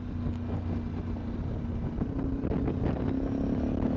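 Sinnis Terrain 125's single-cylinder engine running under way through its stainless Torro exhaust system. It holds a steady note that climbs a little in pitch and grows slightly louder over the last couple of seconds as the bike pulls on.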